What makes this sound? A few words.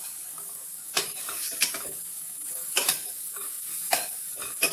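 stirring pan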